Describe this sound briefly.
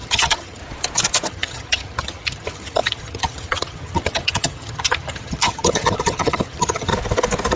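A framing chisel paring and chopping a notch into a peeled spruce pole: an irregular run of wooden knocks and scrapes, coming in short spells of work.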